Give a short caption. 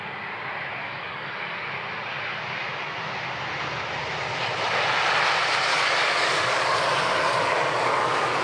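Airbus A350 airliner's Trent XWB jet engines on landing.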